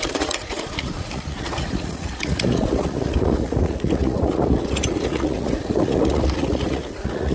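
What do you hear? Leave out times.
Wind buffeting the microphone and bicycle tyres rolling over loose volcanic gravel, with scattered small clicks and rattles.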